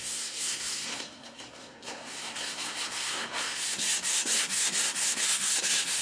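Sandpaper rubbed by hand over a solid mahogany table top in quick back-and-forth strokes, about four a second, pausing briefly about a second in before resuming. The 220-grit paper is clogging with old finish residue left in the wood.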